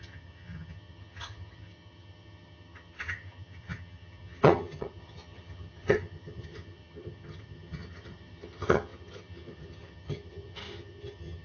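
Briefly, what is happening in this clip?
Small screwdriver backing out the three tiny screws of an Apple Mighty Mouse's scroll ball assembly: scattered clicks and light scrapes of metal on the screws and the plastic housing, over a steady electrical hum.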